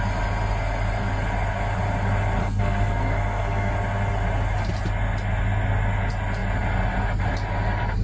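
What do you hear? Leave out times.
An Intercity train hauled by a V63 electric locomotive, heard from on board while running: a steady low hum under a loud rushing rail noise, with a few clicks.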